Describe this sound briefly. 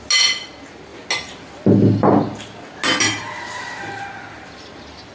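A metal spoon clinking and knocking against stainless steel plates and bowls during a meal.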